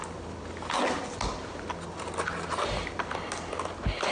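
Handling noise from a small Lego set box being opened: a few short, sharp rustles and clicks of the packaging, the strongest about a second in, and a low thump near the end.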